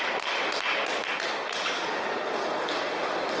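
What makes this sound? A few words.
table tennis ball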